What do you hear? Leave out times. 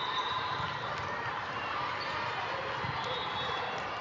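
Busy tournament-hall din: many voices chattering and volleyballs bouncing and being struck on nearby courts, with short high-pitched tones now and then.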